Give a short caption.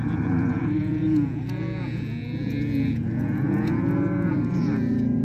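A herd of beef cows and calves bawling, many overlapping moos of different pitches one after another, over a steady low rumble.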